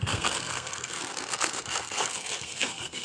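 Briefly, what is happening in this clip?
Irregular crinkling and rustling, a dense run of small crackles and clicks.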